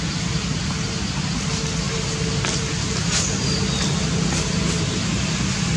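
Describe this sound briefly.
Steady low background rumble with faint scattered clicks.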